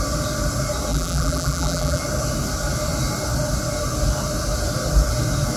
Sound effects > Objects / House appliances
WATRPlmb-Samsung Galaxy Smartphone, Distant Toilet Flush Nicholas Judy TDC
A distant toilet flushing.
flush, Phone-recording